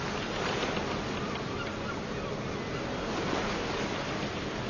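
Steady sea-surf and wind ambience: an even wash of waves, with a faint low steady hum beneath it.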